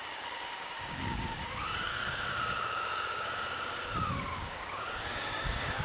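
Honda Africa Twin CRF1000L parallel-twin motorcycle engine pulling away from a stop: its pitch rises as it accelerates, dips briefly at a gear change, rises again, then falls as the throttle closes near the end. Low rumbles of wind buffeting on the helmet come with it.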